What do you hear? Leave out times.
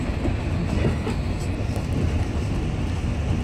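Alishan Forest Railway narrow-gauge train running, heard from inside a passenger carriage: a steady rumble of wheels on rails and the moving car.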